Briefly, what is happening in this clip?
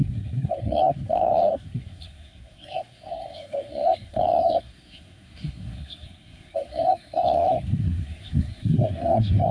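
Spotted dove cooing.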